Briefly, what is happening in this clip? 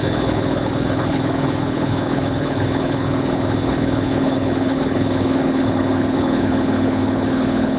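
Hoover Logic washing machine spinning, its motor and drum giving a steady whirring hum.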